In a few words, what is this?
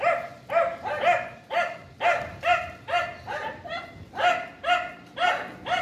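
dog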